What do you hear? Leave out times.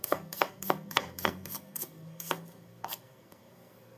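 Chef's knife slicing garlic cloves on a cutting board.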